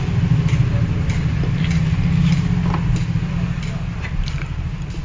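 Screwdriver driving a self-tapping screw through a motorcycle's plastic fairing to fix a winglet: sharp clicks come roughly every half second, over a steady low hum.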